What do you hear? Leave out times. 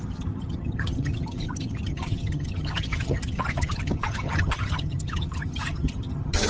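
Small splashes and drips of water from a small dog paddling its legs in a shallow pool, many quick separate splashes.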